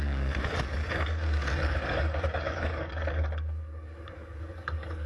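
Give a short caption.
Quarter midget race car's engine running hard while the car hits the wall and goes over onto its roll cage, with sharp knocks of the impact.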